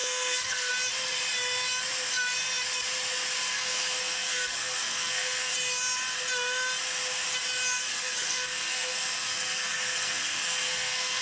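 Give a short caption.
Makita compact trim router running at full speed while routing a bowtie (Dutchman) inlay recess along a template. It gives a steady high whine whose pitch dips slightly now and then as the bit takes load in the wood.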